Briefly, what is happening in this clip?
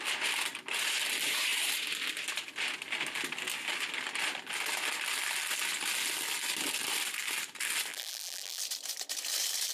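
Plastic zip-top bag crinkling and rustling as a crumbly cereal mixture moistened with cream is squeezed and kneaded inside it by hand.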